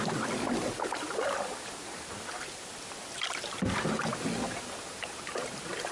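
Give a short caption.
Canoe being paddled on a calm stream.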